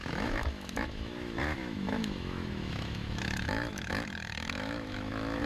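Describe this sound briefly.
Race ATV engine heard from onboard, revving up and down repeatedly as the rider works the throttle and gears over a rough dirt track, with frequent knocks and rattles from the machine bouncing over the ground.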